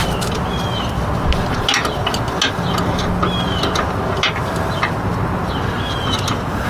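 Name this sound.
hand tools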